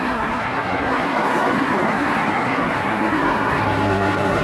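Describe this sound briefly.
Steady vehicle noise, an even rushing hum.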